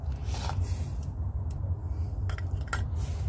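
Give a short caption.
Light clicks, taps and rustles of things being handled on a bamboo slat mat: a plastic cup and a metal spoon set down and moved about, over a steady low rumble.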